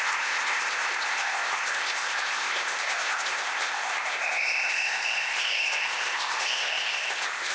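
Large audience applauding steadily, a dense patter of many hands clapping. About halfway through, a brief high-pitched call or whistle rises from the crowd.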